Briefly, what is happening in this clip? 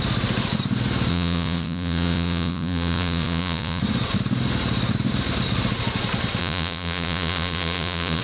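Motorcycle engine running steadily, heard from the bike itself while riding and slowing at a junction.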